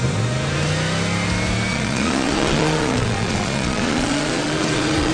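An off-road 4x4's engine revving: the pitch dips, climbs to a peak about two and a half seconds in, drops back, then climbs again and holds.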